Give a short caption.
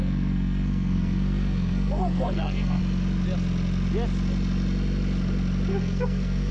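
BMW S 1000 RR inline-four engine idling steadily through an Akrapovič exhaust, with no revving.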